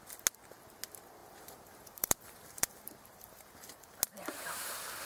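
Small wood campfire crackling: a few sharp, separate pops a second or more apart. Near the end a rustling rush comes in.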